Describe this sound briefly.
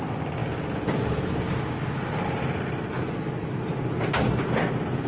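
Steady background hum and hiss.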